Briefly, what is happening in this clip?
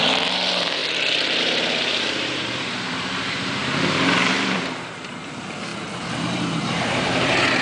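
1991 Chevy 1500 pickup's 350 V8 revving hard in repeated rising and falling surges while spinning donuts in grass, with long loud stretches of wide-open throttle and wheelspin.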